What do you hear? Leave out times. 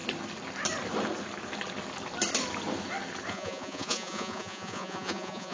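Thick chicken curry gravy bubbling and sizzling in a metal kadai while a steel spatula stirs it.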